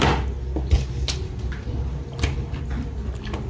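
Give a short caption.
Scattered knocks and clunks as seasoned raw pork is handled and moved from a bowl into a container.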